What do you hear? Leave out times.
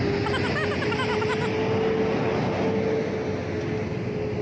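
Busy road traffic, with jeepneys and motorcycles running in a steady wash of engine and road noise and a constant hum.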